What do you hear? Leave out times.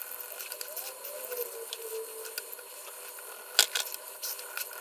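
Pelikan colored pencils scratching and shading on drawing paper, a run of small scratchy strokes over a steady hiss, with a few sharp clicks.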